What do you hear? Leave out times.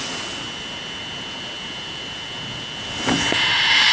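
80 GB Samsung IDE hard drive spinning, a faint steady high whine over a soft hiss.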